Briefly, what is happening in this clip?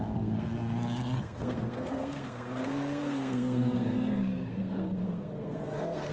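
Historic Ford Escort rally cars driven hard at full throttle. The engine note climbs and drops again and again through gear changes and short lifts off the throttle.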